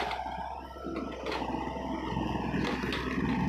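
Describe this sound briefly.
Doosan compact excavator's diesel engine running under hydraulic load while digging wet mud, with a steady hum and whine and scattered clanks and knocks from the bucket and arm.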